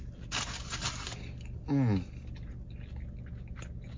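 A man chewing a mouthful of bagel sandwich, with small wet clicks and a loud, short "mmm" of enjoyment falling in pitch about two seconds in, over a steady low hum inside the car.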